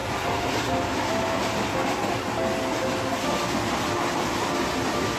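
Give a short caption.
Passenger train running at speed, heard from inside the carriage: a steady rumble of wheels on the rails.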